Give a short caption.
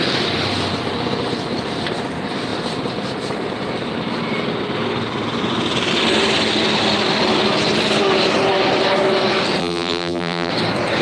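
Steady vehicle and road noise, with no sharp knocks or bangs.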